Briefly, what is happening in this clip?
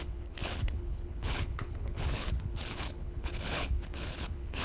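Blaze of Glory indoor firework burning.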